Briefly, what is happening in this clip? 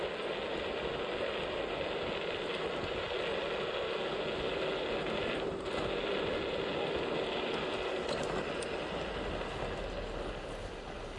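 Motor scooter engine running under a steady rush of road noise.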